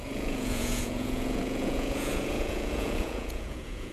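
Yamaha XT1200Z Super Ténéré's parallel-twin engine pulling under throttle while riding, its note rising gently over the first couple of seconds and then levelling off, with wind noise over it.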